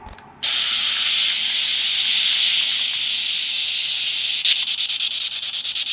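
Spirit box switched on about half a second in: loud, steady radio static as the scanning radio sweeps rapidly through stations, with a fast flutter from the sweep. A single click about four and a half seconds in.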